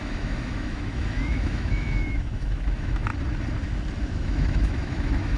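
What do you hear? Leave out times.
Wind buffeting the microphone in flight.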